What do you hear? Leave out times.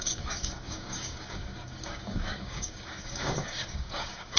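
Two dogs play-fighting: a five-month-old puppy makes short vocal noises at an older dog, amid many short clicks and scuffles.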